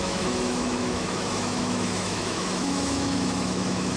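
Jet engines of Boeing 767 airliners on the runway just after a landing: a steady rush with low humming tones that shift in pitch.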